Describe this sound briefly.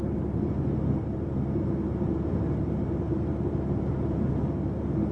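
Mitsubishi Fuso PA-MK25FJ diesel city bus heard from inside while under way: steady engine hum and road noise with no marked changes.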